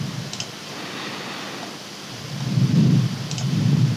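Two faint computer mouse clicks, each a quick double tick of press and release, about three seconds apart, over near silence with a faint low rumble around the third second.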